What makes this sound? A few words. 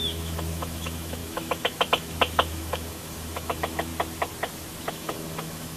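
woodpecker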